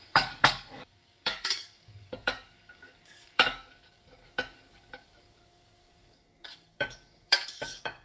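A metal spoon scraping and knocking against a stainless-steel saucepan as cooked mixed vegetables are spooned out onto a ceramic plate. About a dozen sharp clinks and scrapes come at uneven intervals, the loudest near the end.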